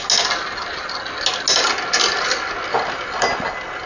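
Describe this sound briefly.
Marbles rolling and clattering down the plastic tracks and funnels of a miniature building-brick marble run.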